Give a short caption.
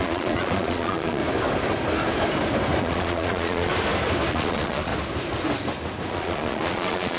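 Loaded coal hopper cars of a freight train rolling past, their steel wheels running on the rails with a steady din and many sharp repeated clicks.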